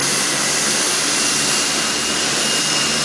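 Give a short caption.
The twin turboprop engines of a C-27J Spartan running on the ground: a loud, steady rush and hiss.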